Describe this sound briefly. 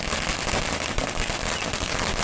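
A string of firecrackers on the ground going off as a rapid, continuous stream of sharp bangs, with two brief lulls along the way.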